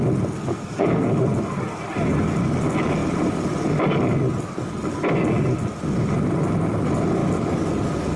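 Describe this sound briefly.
German Sturmgeschütz assault gun running under way, its engine and tracks droning steadily.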